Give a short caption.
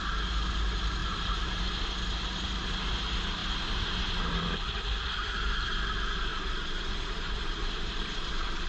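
Racing kart engine running at speed, its note rising and falling as it accelerates and lifts, under heavy wind rush on a helmet-mounted camera.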